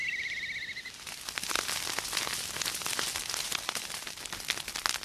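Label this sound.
bushfire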